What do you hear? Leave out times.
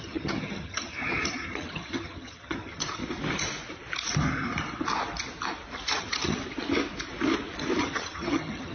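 Close-up eating sounds: chewing and lip-smacking on noodles and fried chive pockets, with irregular sharp clicks of chopsticks on plates.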